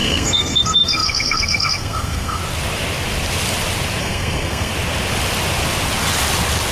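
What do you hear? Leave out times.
Soft background nature soundscape.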